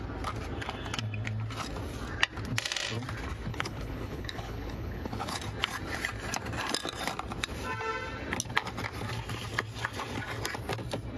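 Cardboard box flaps and plastic helmet-holder parts being handled and taken out: rustling with scattered clicks and knocks, the sharpest about two seconds in. A brief pitched tone sounds about seven and a half seconds in, over a steady low hum.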